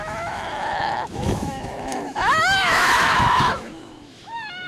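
A woman's high-pitched shrieks, rising and falling in pitch: a breathy stretch in the first second, a long loud shriek about two and a half seconds in, and a shorter one near the end.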